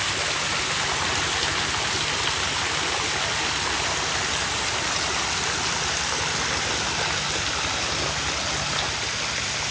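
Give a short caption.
Dense, steady hiss of water drops falling and splashing onto a pond and the foliage around it.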